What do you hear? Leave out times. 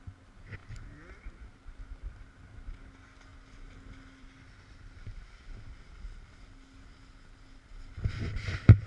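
Snowboard sliding over snow with wind rumbling on the microphone.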